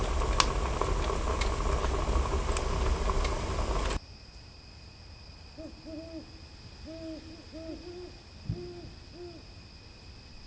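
A steady hiss with scattered crackling clicks that cuts off suddenly about three and a half seconds in. Then, over faint steady high tones in the quiet night, an owl hoots a series of about eight short, low hoots.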